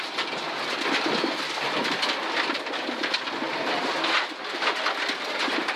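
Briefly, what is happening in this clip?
Rally car driving fast on a gravel stage, heard from inside the cabin: a dense, continuous rattle and hiss of stones thrown against the underbody and wheel arches, over the running engine.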